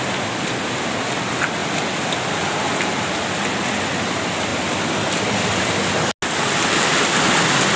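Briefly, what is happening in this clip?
Muddy floodwater rushing across a church floor and around the pews: a steady rushing noise.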